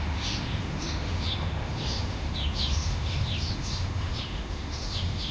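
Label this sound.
songbird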